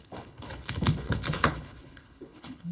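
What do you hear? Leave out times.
Knife crunching through the crisp, crackled skin of hot roast pork belly.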